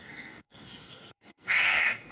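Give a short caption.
A crow cawing in a series of harsh calls.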